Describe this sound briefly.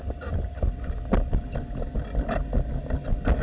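Wind buffeting a wheelchair-mounted camera's microphone as a heavy, uneven low rumble, with scattered knocks and rattles.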